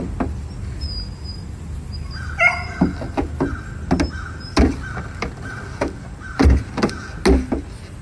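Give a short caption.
A goat's hooves knocking and clattering on a car's metal hood: scattered sharp knocks.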